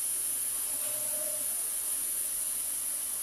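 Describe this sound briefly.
Tap water running steadily from a single-lever faucet into a ceramic wash basin as the basin fills up. The basin is being filled to leak-test its newly fitted drain.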